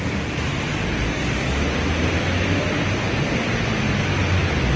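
Heavy rain falling steadily, a dense even hiss. A low rumble joins underneath about one and a half seconds in.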